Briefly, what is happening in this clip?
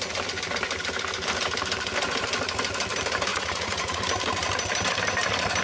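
Miniature steam traction engine running along a gravel track, its exhaust chuffing in a fast, even beat. It grows louder as it comes close and passes.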